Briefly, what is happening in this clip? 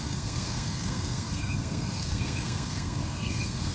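Hand pump-up sprayer spraying onto an air conditioner's condenser coil through the side louvers.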